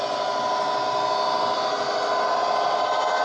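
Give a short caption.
Bachmann Class 66 model locomotive's ESU LokSound decoder playing a modified Class 66 diesel sound through a small tablet speaker.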